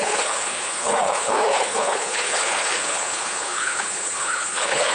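Crows cawing in short, repeated calls, with a couple of brief high chirps from another bird near the end, over a steady high-pitched drone.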